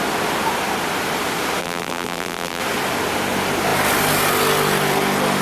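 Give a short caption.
Steady rushing of sea surf breaking and washing on a rocky shore.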